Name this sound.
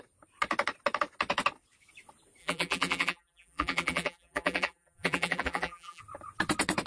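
chisel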